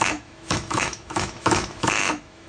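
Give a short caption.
Clan 0.24cc side-port model diesel engine being flicked over by hand at the propeller.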